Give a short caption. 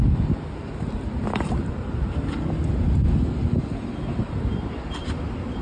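Die-cast toy cars clinking and clattering against each other and a plastic bowl as a hand sifts through them.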